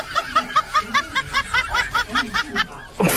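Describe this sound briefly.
A person laughing in a rapid, high-pitched snicker.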